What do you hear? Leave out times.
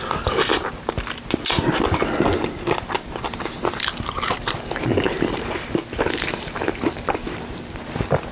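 Close-miked biting and chewing of crispy tempura-battered fried chicken: irregular crunches and chewing.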